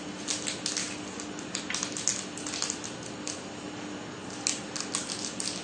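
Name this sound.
wrapper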